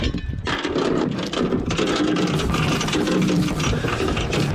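Galvanised anchor chain rattling out over the bow of a small boat as the anchor is dropped: a fast, continuous run of metal clanks and clinks.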